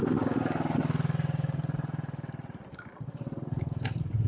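A small engine running with a fast, low chugging that dips about three seconds in and then picks up again.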